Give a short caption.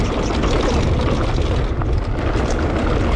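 Wind rushing over the camera microphone and tyres rolling over a dry dirt trail during a fast descent on an electric mountain bike, with the bike's frame and components rattling and knocking over roots and bumps.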